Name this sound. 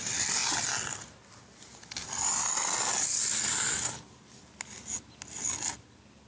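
chalk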